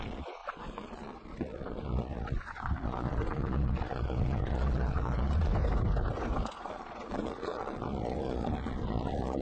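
Wind buffeting the microphone of a camera on a moving mountain bike, with the tyres rolling and crunching over a gravel road. The rumble swells in gusts around the middle.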